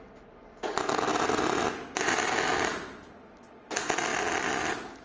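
MIG welding arc crackling in three separate bursts of about a second each, welding hinges onto a steel tube frame.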